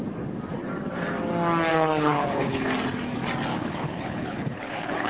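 Propeller airplane engine passing close by, its pitch dropping steeply as it goes past about two seconds in.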